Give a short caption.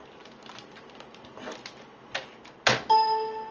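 A baby's hands slapping and pressing the keys of a computer keyboard: irregular clicks and knocks.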